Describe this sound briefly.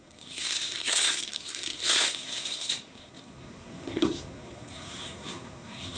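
Plastic cling film pulled off its roll, torn and crinkled as it is stretched over the dough balls, in several hissy crackling bursts.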